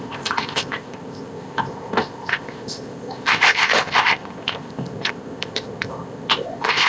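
Typing on a computer keyboard: scattered keystrokes, with two quick flurries of typing about three and a half seconds in and near the end.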